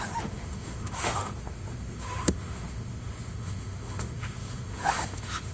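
Zipper on a black fabric carp sling being pulled open in several short rasping strokes, with a sharp click about two and a half seconds in.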